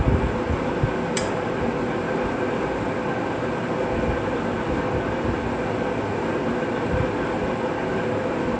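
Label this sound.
machine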